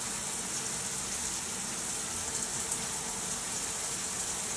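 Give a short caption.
Shower head spraying steadily onto a person's head and body and splashing in a tiled shower.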